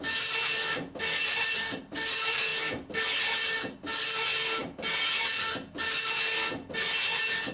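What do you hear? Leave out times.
Dot matrix printer printing a graphic.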